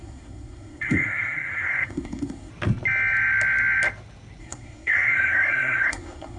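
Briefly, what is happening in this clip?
Emergency Alert System SAME header tones from a weather radio stream, played through laptop speakers.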